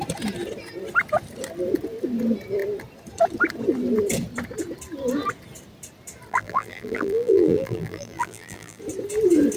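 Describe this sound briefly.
Grey francolins giving soft, low murmuring contact calls while feeding, several short calls spread through, with brief thin high squeaks between them.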